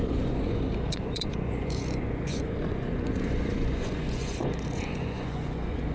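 Handling of a fishing rod and spinning reel: two sharp clicks about a second in, then light scattered mechanical ticks over a faint steady outdoor hum.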